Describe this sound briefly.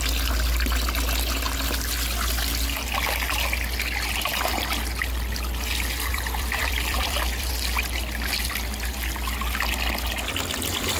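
A stream of water pouring into a plastic basin of small fish and splashing as hands rub and rinse them, with water spilling over the basin's rim.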